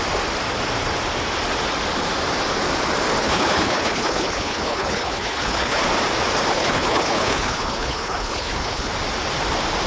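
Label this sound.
sea waves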